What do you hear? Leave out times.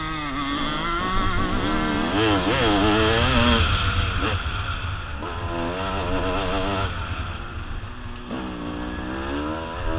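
1996 Kawasaki KX250 two-stroke single-cylinder engine being ridden hard on a motocross track, revving up and dropping back again and again as it shifts and the throttle opens and closes.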